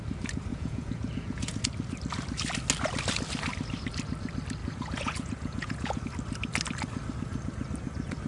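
A small engine running steadily with a fast, even low pulse, with scattered water splashes and drips on top.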